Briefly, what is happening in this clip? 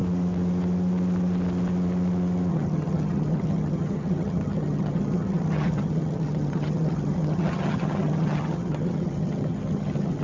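Airboat's engine and large air propeller running loudly at a steady, unchanging pitch while the boat cruises.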